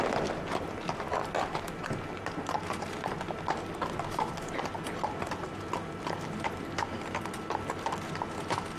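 Hooves of a ridden horse clip-clopping as it walks, an uneven run of light hoof strikes, several a second.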